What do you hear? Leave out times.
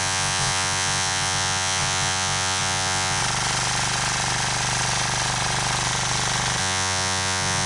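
Rotakt walk-behind rotary tiller's small engine running steadily while its tines work the soil.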